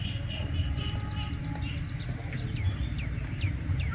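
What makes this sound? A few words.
rooster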